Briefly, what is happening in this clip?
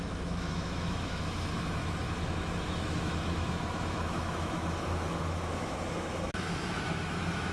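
Heavy diesel road-paving machinery running steadily with a deep engine hum.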